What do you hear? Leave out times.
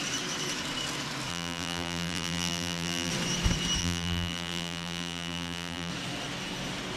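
Model train locomotives running around a model railway layout: a steady electric-motor hum with track noise, broken by three sharp clicks.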